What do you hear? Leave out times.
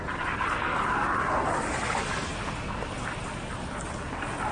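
Steady wind rush from riding a bicycle.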